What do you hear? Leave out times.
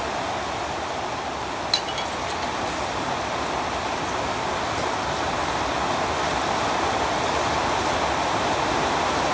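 Steady, even rushing noise like falling or running water.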